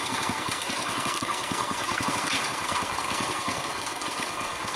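An engine idling steadily with a rapid, even low chugging. A single sharp click about halfway through is the loudest moment.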